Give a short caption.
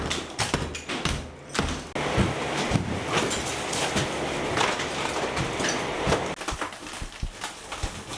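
Hand demolition of interior walls: a pry bar and hammer knocking and scraping against drywall, plaster and wooden studs in quick, irregular strikes.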